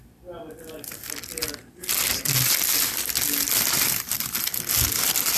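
Clear plastic wrap crinkling around a compression driver as it is handled, from about one and a half seconds in, with a low thump near the end as the driver is set down on a wooden desk.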